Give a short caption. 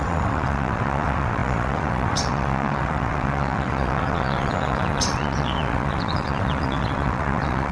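Small backyard birds chirping, short high chirps scattered throughout, over a steady low background hiss.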